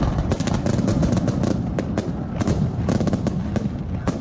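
Aerial fireworks shells bursting in a rapid barrage: several loud bangs a second over continuous booming and crackle.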